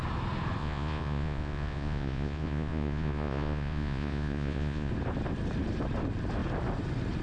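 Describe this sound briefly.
Honda H'ness CB350's single-cylinder engine running steadily at expressway cruising speed, with wind noise on the microphone.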